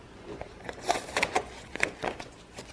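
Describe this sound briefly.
Stencil brush pouncing paint through a stencil onto a lampshade.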